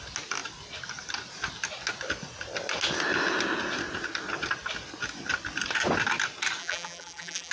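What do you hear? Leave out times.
Irregular small clicks, taps and scrapes of a screwdriver working at the screws that fix a model limousine to its box, as the model is turned over in the hands.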